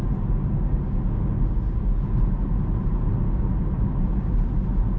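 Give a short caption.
Steady low road and tyre rumble inside the cabin of a Tesla electric car driving along city streets.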